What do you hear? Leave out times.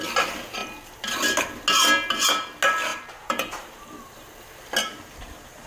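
A metal spoon stirring and scraping beef and tomatoes in an aluminium cooking pot, with irregular clinks and scrapes of metal on metal over a light sizzle of frying in oil. The tomatoes are being fried down until they soften.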